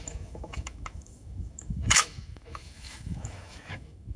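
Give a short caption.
Suppressed MP5-style carbine: a quick run of metallic clicks and clacks as the magazine is seated and the action is charged.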